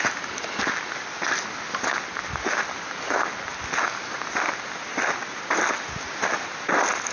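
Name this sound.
footsteps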